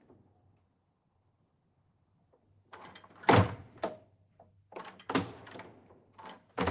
Open and Closing Door multiple times
close, closing, door, open, opening, wooden